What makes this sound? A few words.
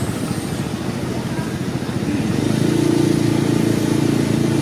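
engine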